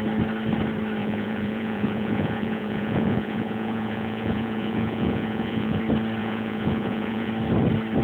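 A small river boat's engine running at a steady cruise: a constant, even hum. Irregular short knocks and slaps come through it, more of them near the end.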